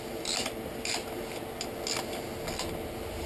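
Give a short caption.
Hand tools working on a motorcycle.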